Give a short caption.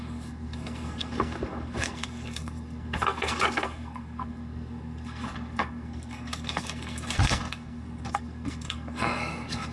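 A 1/8-scale RC buggy, a Kyosho Inferno MP10e, handled on a workbench: scattered clicks and light rattles from its chassis and suspension.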